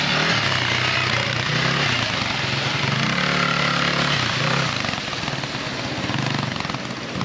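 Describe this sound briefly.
Motorcycle engine revving up and dropping back several times as the bike is ridden through a shallow stream.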